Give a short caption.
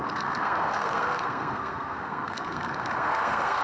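Road traffic noise.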